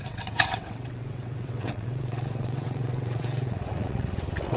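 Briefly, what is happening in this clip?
A motor vehicle's engine running steadily and growing louder.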